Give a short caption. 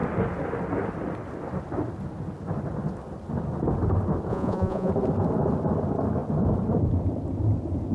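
Thunder with rain.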